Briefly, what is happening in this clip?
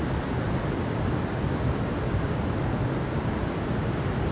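Steady rush of a stream running over rocks.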